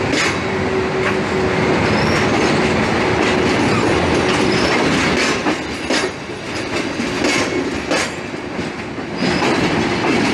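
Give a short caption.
Passenger coaches of a PKP Intercity train rolling past at low speed, their wheels knocking over rail joints in quick pairs of clicks over a steady rumble, with now and then a faint wheel squeal.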